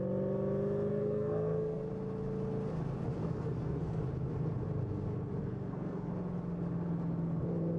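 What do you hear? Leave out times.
Shelby GT500's V8 engine heard from inside the cabin, pulling hard around a race track.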